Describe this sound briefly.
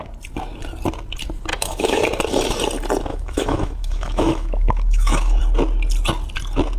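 Ice being bitten and chewed, a quick run of crisp, irregular crunches one after another.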